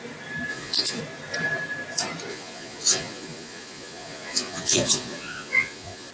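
Scattered computer keyboard and mouse clicks: about eight short, sharp clicks, with a quick cluster of three a little past four and a half seconds in.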